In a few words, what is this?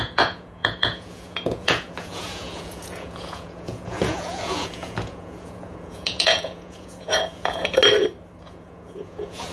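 hammer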